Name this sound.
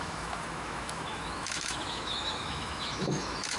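camera shutter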